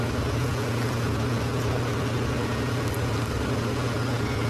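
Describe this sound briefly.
Steady low hum over a hiss of background noise.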